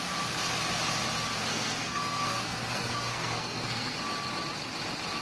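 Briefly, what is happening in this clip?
JCB TM310 telescopic wheel loader's diesel engine working steadily as it loads muck.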